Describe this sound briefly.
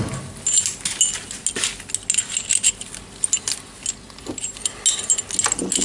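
Steel parts of an impact driver's hammer-and-anvil mechanism clinking and knocking together as they are picked up and handled.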